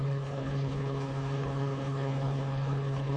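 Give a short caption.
Truck-mounted high-pressure drain-jetting pump running steadily at one pitch while jetting a sewer line.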